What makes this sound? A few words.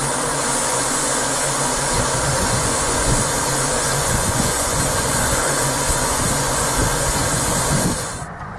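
steam locomotive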